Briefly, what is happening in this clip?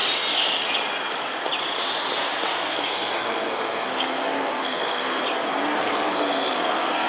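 Steady chorus of insects shrilling at several high pitches at once, over a broad background hum, with scattered bird chirps.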